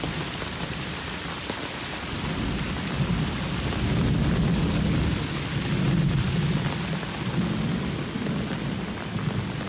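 Heavy downpour hissing on the patio and pool, with runoff spilling over the pool's stone edge. A long low rumble of thunder swells in about two and a half seconds in, is loudest in the middle, and fades away near the end.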